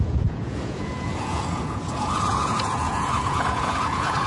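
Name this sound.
RC car motor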